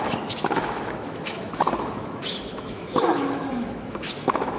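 Tennis ball struck back and forth by racquets in a baseline rally on a hard court: five sharp pops, roughly one every second and a quarter. A player's short grunt, falling in pitch, comes with the strike about three seconds in.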